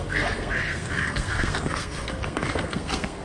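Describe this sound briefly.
Footsteps and rustling through grass, with low handling rumble and scattered small clicks, as someone walks carrying the camera.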